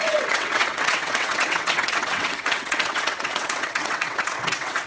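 Audience applauding, the clapping gradually dying down.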